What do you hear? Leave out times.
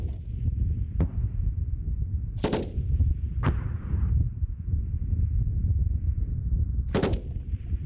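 Single rifle shots, five in all and unevenly spaced.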